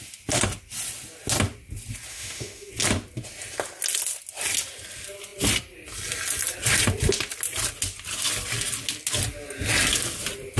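Hands kneading a soft pink slime mixed with turquoise foam beads, giving irregular sharp sticky pops and crackles as the slime is pressed, folded and pulled apart over the beads.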